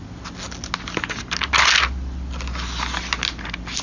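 Bible pages being turned by hand: a brief papery swish about halfway through, with small rustles around it and a sharp tick near the end.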